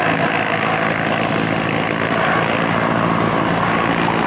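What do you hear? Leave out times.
Aircraft engines, loud and close. First comes a steady drone made of many even tones. This cuts off abruptly to a helicopter flying overhead, a more even rushing sound.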